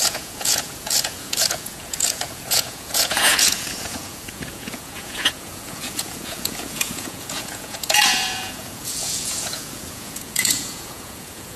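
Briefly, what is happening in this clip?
Hand ratchet clicking in quick runs as the bolts of a VW TDI engine's lower timing-belt cover are undone.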